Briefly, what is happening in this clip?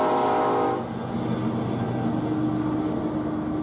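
BNSF diesel freight locomotives sounding their horn in four blasts.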